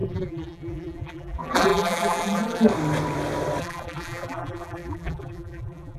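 Helion Rivos electric RC boat at a burst of throttle: motor whine and hull spray start suddenly about one and a half seconds in, drop a step in pitch about a second later, then fade out as the boat coasts.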